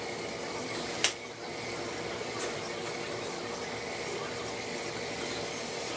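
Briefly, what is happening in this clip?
Steady hum and hiss of restaurant kitchen equipment.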